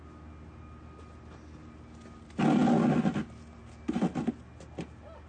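A dog gives a loud, rough growling vocalization lasting under a second, then a shorter second one about a second later.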